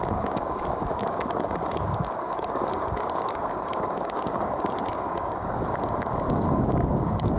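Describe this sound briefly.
Heavy rain pattering on the boat and the water, with many sharp drop ticks over a steady hiss. A faint steady whine from the electric bow-mount trolling motor runs underneath.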